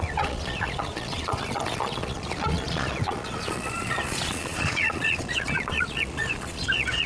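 Aseel chickens clucking, with a run of many short quick calls through the second half. Wheat grain poured from a steel bowl onto a stone slab gives a brief rattling hiss about three and a half seconds in.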